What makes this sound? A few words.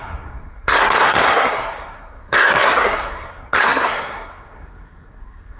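gunshot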